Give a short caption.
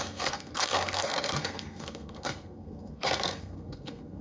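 Small clicks and light clinks from handling small jewelry packaging and earrings, with light rustling.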